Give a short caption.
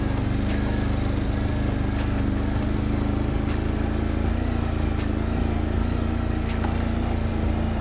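ATV engine running steadily as it drives along a trail, its pitch rising and falling a little with the throttle.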